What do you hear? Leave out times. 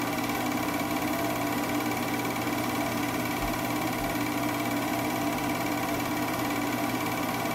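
8mm film projector running, a steady hum and whir from its motor and fan.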